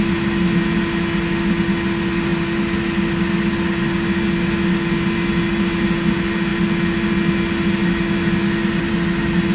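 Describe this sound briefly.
Steady hum of a forge's electric air blower running.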